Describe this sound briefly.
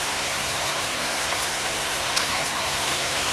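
Steady rain falling, with scattered sharp drops ticking now and then.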